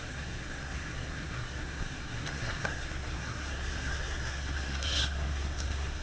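Asphalt truck's diesel engine running steadily with a low hum, with sharp knocks of hand tools on the asphalt just after the start and again near the end.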